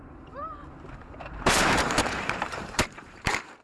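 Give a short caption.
Road and engine noise inside a moving car.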